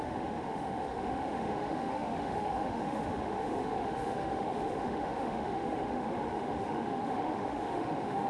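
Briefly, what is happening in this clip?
Docklands Light Railway train running at steady speed, heard from inside the car: a constant rumble of wheels on rail with a steady whine over it.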